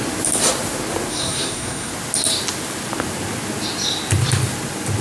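A handful of faint computer mouse and keyboard clicks, with a sharper double click about two and a half seconds in, over near silence.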